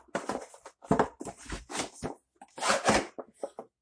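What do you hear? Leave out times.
A cardboard drone box being opened and its white molded insert tray slid out and handled: a run of scraping, rustling and sliding noises.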